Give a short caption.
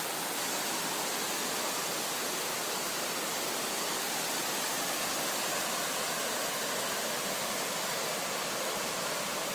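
Floodwater rushing steadily, pouring in a churning sheet over the edge of a flooded road into a flooded field.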